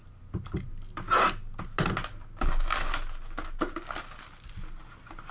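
Plastic shrink wrap being torn and crinkled off a sealed trading-card box. The irregular crackling starts about half a second in.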